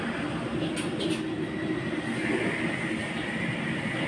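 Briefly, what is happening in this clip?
Restaurant gas wok burner running under a wok of hot oil in which a foil-wrapped pompano is deep-frying.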